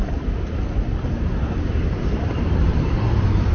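Low, steady rumble of city traffic, swelling toward the end.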